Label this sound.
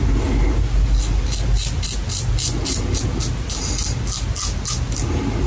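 safety razor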